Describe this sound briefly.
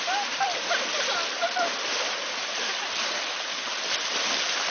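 Pool water churning and splashing as several people wade quickly round an above-ground pool, stirring up a whirlpool current.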